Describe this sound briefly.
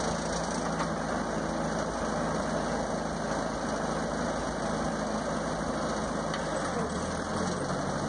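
Ford Golden Jubilee tractor's four-cylinder gasoline engine running steadily, heard from the driver's seat.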